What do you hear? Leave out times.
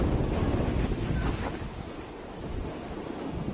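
Wind buffeting the camera microphone.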